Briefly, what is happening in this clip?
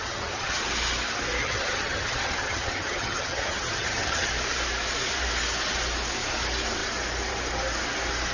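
Commercial kitchen pre-rinse spray valve blasting water onto a plastic cutting board in a stainless steel sink: a steady hiss of spray with a low hum underneath.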